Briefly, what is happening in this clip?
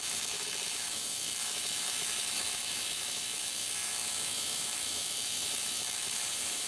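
Gas-shielded (TIG) welding arc buzzing steadily on a shovelhead engine case, adding weld to build up a melted boss.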